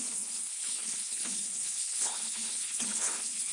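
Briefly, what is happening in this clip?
Grated cabbage and carrot sizzling in hot oil in a metal kadhai, with a spatula scraping and turning it in repeated quick strokes.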